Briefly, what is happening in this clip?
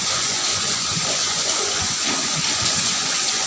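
Fingers squeezing and mixing cooked rice into curry on a steel plate: faint soft, wet squishes with a few small clicks, over a steady hiss.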